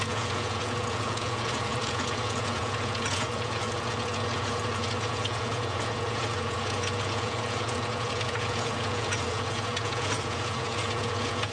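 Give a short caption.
Tractor engine running under steady load and driving a 96-inch Taylor-Way rototiller, its gearbox and tines churning through soil. The sound is one continuous mechanical drone with a deep hum and a constant higher tone.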